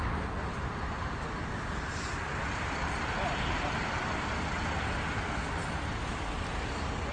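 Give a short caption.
Steady urban road traffic noise, an even rumble of passing cars with no single vehicle standing out.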